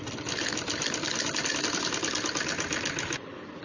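Hand-cranked Singer sewing machine stitching a hem, a rapid even clicking of needle and feed that stops about three and a half seconds in.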